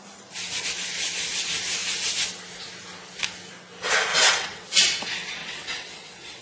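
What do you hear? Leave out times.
Wooden rolling pin rolling out chapati dough on a stone slab.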